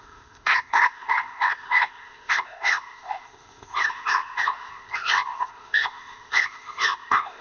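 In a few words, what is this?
dog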